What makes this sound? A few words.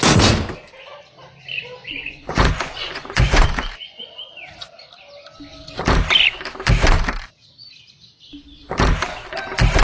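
metal strips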